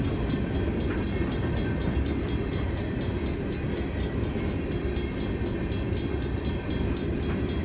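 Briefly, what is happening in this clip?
A freight train's cars rolling steadily past, with the loud, continuous noise of steel wheels on the rails.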